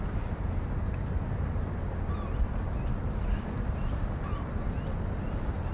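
Steady low outdoor rumble with faint, short bird chirps scattered through it.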